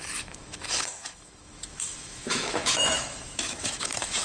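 Scissors snipping open a thin plastic bag, with a sharp snip about a second in, then the bag crinkling and rustling as it is pulled open by hand.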